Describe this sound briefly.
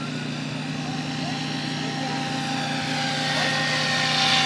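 SAB Goblin 700 electric RC helicopter in flight.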